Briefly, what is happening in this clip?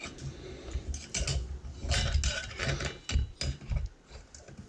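Irregular metal clicks, clinks and knocks of a long Allen key working the cylinder head bolts out of a Poulan 3400 chainsaw, with the bolts and tool being handled.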